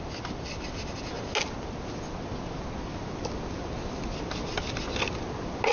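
A knife slicing off loose Dyneema fibre bundles from a hollow-braid rope end on a wooden board, to taper it for an eye splice. Quiet rubbing and scraping, with a sharp click about one and a half seconds in and a louder snap near the end.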